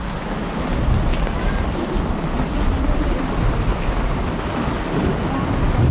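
Steady rain falling on wet pavement and plastic-covered market stalls: an even hiss with scattered drip ticks and a low rumble underneath.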